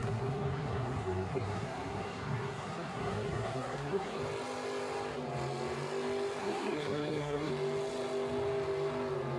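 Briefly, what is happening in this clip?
Stock pulling tractor's engine working under full load, dragging a weight-transfer sled.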